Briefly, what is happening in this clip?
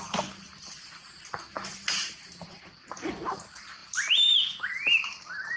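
Baby long-tailed macaque squealing.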